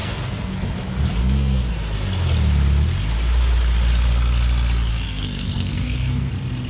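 Classic 1950s saloon car's engine running as the car drives through a shallow ford, its wheels throwing up splashing water. The engine is loudest as the car passes, about two to five seconds in, then fades to a steady hum.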